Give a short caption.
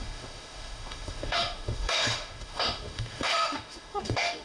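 Metal clanking.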